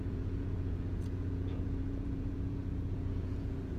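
Steady low engine rumble with a constant hum, heard from inside a car's cabin.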